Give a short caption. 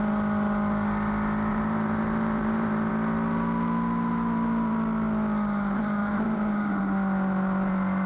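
Motorcycle engine running under way at a steady, high level, its note rising and falling slowly with a few abrupt jumps in pitch.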